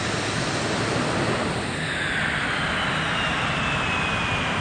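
Twin-engine jet airliner climbing after takeoff: a steady jet roar with a high engine whine that slowly falls in pitch.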